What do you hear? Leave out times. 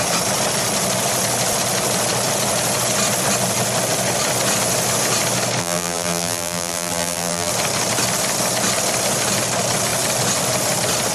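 Office ambience of teletype machines clattering steadily, a dense, rapid mechanical chatter of printing strikes.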